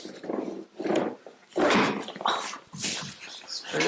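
A person's voice making about five short groaning sounds in a row, without words, during a side-lying chiropractic spinal adjustment.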